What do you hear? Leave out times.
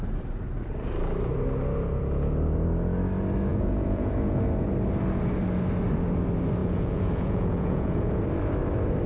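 Vehicle engine running while moving, with wind noise on the microphone.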